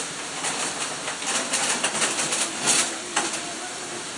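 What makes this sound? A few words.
rustling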